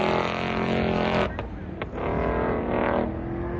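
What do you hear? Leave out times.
Ford Mustang engine accelerating hard away from an autocross start, revs climbing in pulls.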